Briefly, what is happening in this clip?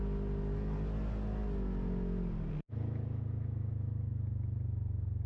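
Polaris RZR 1000 UTV's parallel-twin engine heard from inside the cab: a low rumble.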